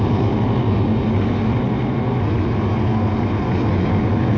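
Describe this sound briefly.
John Deere 7450 self-propelled forage harvester running steadily under load while chopping grass and blowing it out of the spout into a silage trailer: a loud, even drone of engine and cutterhead.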